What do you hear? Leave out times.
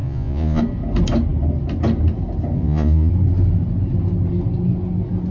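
W class tram running along the track, heard from aboard: a steady low rumble of motors and wheels on rail.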